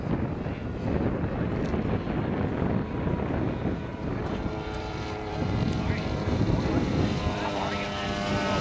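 Engine and propeller of a radio-controlled scale Cessna 152 model in flight. The plane is hard to hear over a noisy background at first; from about halfway through, its steady engine tone comes through clearer and louder.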